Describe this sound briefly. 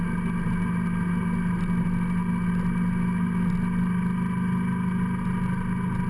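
Motorcycle engine running steadily at cruising speed, with wind noise.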